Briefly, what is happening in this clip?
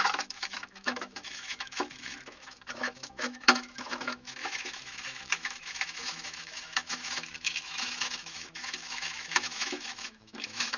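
Cardboard box and plastic packaging being handled during unboxing.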